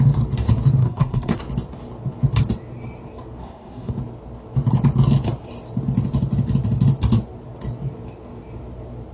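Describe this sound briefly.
Typing on a computer keyboard.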